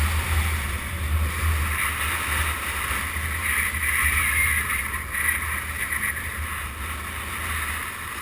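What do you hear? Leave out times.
Motorcycle riding on a gravel road: wind buffeting the camera's microphone over the engine and tyres.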